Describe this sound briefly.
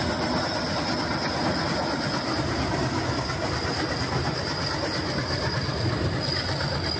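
Goods train rolling across a steel truss railway bridge: a loud, steady rumble of the wagons with a high, steady squeal over it.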